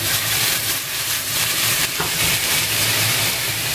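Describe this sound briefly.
Chicken pieces frying in hot butter in a pan, a steady sizzle, over a steady low hum.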